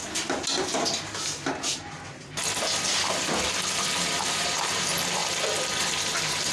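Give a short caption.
Meat and tomato paste frying and sizzling in an aluminium pot.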